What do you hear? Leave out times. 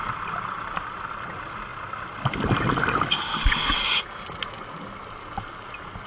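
Heard underwater during a scuba descent.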